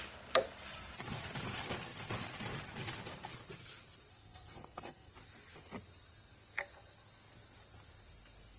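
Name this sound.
knocking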